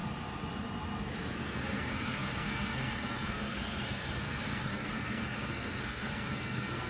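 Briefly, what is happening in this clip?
Hot air rework station blowing a steady hiss onto the circuit board, melting the solder around a burnt pad that has fused to the board.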